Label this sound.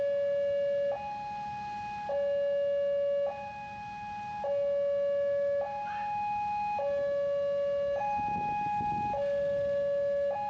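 crossing siren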